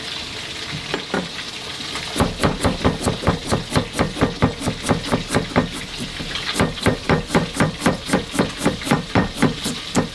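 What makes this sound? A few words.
knife chopping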